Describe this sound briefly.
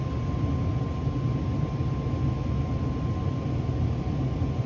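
Old gas furnace running on a heat call, its burner and blower making a steady low rumble, with a thin steady high whine over it.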